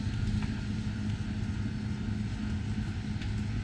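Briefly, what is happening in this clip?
A steady, low mechanical hum from running machinery, an even drone that holds unchanged throughout.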